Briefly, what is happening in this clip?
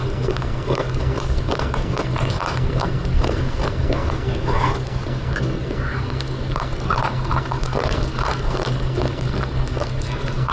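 Close-miked crunching and chewing of slate pencil: sharp, irregular crackly bites and grinding crunches.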